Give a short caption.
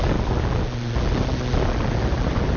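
Yuneec Q500 quadcopter's propellers droning steadily in flight, recorded from the drone's own camera, with heavy wind buffeting on the microphone.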